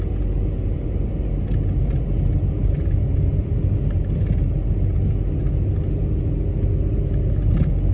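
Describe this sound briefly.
City route bus driving, heard from inside the cabin.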